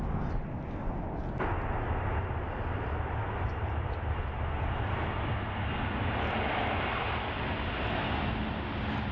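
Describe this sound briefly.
Twin jet engines of a Boeing 767 airliner at takeoff power, a loud steady roar with a faint whine, as the aircraft rolls, lifts off and climbs away.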